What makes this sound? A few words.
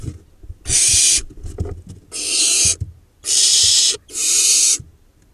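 barn owl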